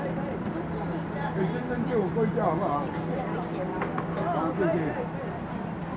Aly., Ln., Tonghua St., Da’an Dist., Taipei City - Walking in the night market
Walking in a small alley, There are nearby temple festivals, Walking in the night market, Many vendors and snacks
Sony Hi-MD MZ-RH1 + Sony ECM-MS907